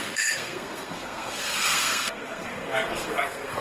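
Two glasses of beer clink together in a toast, a single short knock about half a second in. A hiss follows and cuts off abruptly a little past the middle, with faint voices afterwards.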